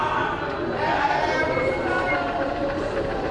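A group of people singing together, many voices overlapping.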